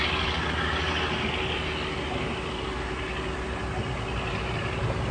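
Diesel locomotive engine running as the locomotive moves off, a steady low drone whose brighter upper noise fades over the first couple of seconds.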